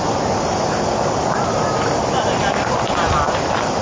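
Steady high-pitched drone of insects, with a few short, faint chirps and ticks in the second half.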